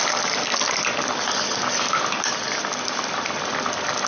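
Tomato sauce bubbling and sizzling in a nonstick pan, with fine pops, gradually quieter as a flour-and-water paste is poured in. A single light click about halfway through.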